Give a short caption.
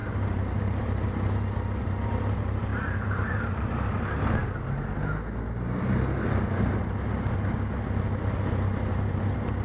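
Motorcycle engine idling steadily at a standstill amid city traffic.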